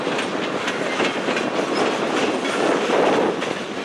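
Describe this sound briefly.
Railroad tank cars rolling past, their steel wheels clicking over the rail joints with a steady rolling noise.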